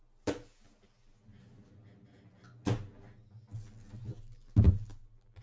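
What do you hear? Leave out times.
A cardboard jersey box and a clear plastic jersey display box being handled and opened: a series of knocks and bumps.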